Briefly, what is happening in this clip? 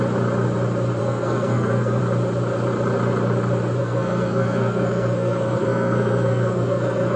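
Old flat-belt, quick-change speed drill press running steadily under power while a half-inch 13-thread tap cuts threads in steel plate, lubricated with lard cutting oil. A steady motor and belt hum that does not change.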